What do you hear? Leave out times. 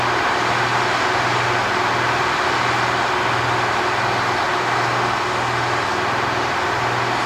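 Steady, loud drone of engines running on a jet flight line.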